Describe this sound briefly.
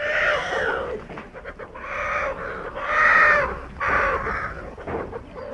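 A rooster crowing.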